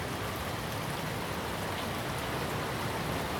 Qianzhouzi, New Taipei City - Stream sound
Sound of the waves, Stream sound, Aircraft flying through
Zoom H2n MS+XY